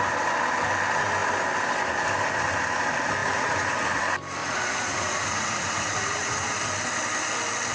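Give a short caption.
Countertop blender motor running at speed, grinding soaked almonds with water into a smooth milky slurry: a loud, steady whir.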